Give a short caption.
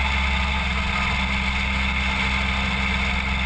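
BMW F800GS's parallel-twin engine running at a steady highway cruise, with wind and road noise, heard from a camera mounted low on the side of the bike.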